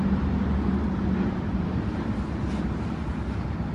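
Steady outdoor background noise with a low rumble and no distinct events, picked up by a news field microphone.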